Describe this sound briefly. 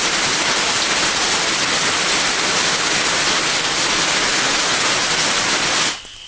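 Heavy, steady rain.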